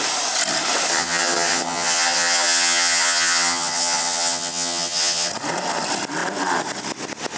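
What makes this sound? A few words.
car engine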